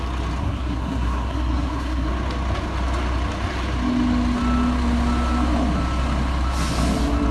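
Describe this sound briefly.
Concrete mixer truck's diesel engine running steadily.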